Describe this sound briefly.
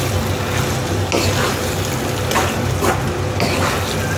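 A wooden spatula stirs and folds macaroni and meat sauce in a frying pan.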